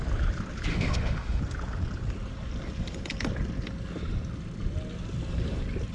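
Wind rumbling on the microphone, with a few short knocks and clicks about half a second in and around the middle as bass are lifted out of the boat's livewell.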